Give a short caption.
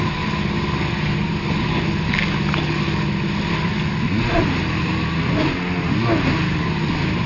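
Jet ski engine running at speed, its pitch wavering as the throttle and load change, with short slaps as the hull hits the chop.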